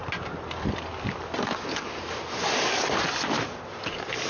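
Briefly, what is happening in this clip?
Handling noise on the microphone: a sharp click.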